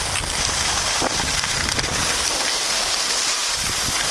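Steady rushing hiss of wind over the microphone and the scrape of sliding on snow while moving down a ski slope, with an uneven low buffeting rumble underneath.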